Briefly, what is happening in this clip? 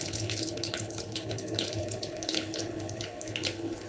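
Cooking oil heating in an aluminium pot over a gas burner: a steady hiss that turns to spitting and crackling.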